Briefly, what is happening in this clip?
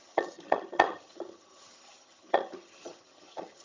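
Diamond sharpening plate rubbed quickly back and forth by hand over the edge of a faceplate's cast-iron hub, deburring it.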